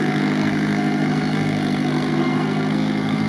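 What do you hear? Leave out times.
Off-road 4x4's engine running at low, fairly steady revs, its pitch wavering slightly.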